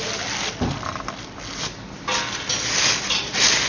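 Clear plastic bag crinkling and rustling as a COB downlight is handled and pulled out of it, with a dull knock about half a second in.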